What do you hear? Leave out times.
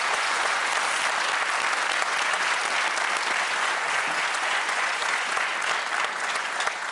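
Studio audience applauding.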